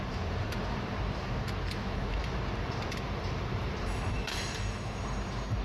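Light clicks and rattles of plastic and metal door-latch parts and cables being handled inside a car door, with a louder clack about four and a half seconds in, over a steady low background hum.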